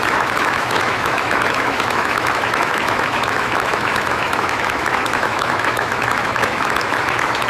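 Large crowd applauding, with many hands clapping in sustained applause that holds steady throughout.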